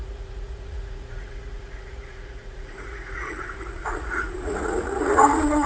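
A low steady rumble under a single steady hum that stops about halfway; faint indistinct sounds then build up toward the end.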